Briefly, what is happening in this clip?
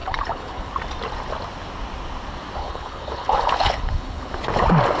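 Scuffs and rustles of a person moving over creek-side rocks and grass, in three short flurries.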